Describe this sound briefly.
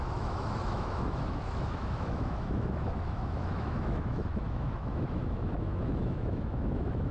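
Steady rumble of road and wind noise from a car driving, with wind buffeting the microphone.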